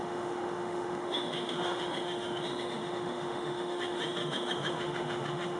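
Hispaniolan woodpecker calling: two runs of rapid, repeated harsh notes, the first starting about a second in and the second, louder one about four seconds in, at roughly seven notes a second.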